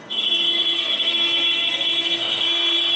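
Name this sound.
buzzer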